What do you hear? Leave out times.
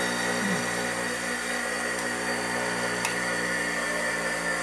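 A shop machine's electric motor running steadily: a constant hum made of several fixed tones over a hiss, with no change in speed.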